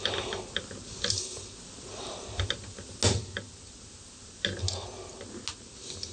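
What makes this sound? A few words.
tuning mechanism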